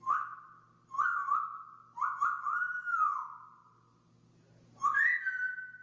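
African grey parrot whistling loudly: four separate whistled phrases. The third is the longest and rises and falls in pitch, and the last steps down from a higher note to a held lower one.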